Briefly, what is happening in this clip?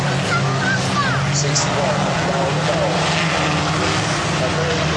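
Engines of several vans racing on an oval track, running loud and steady throughout with pitch rising and falling as they rev through the laps.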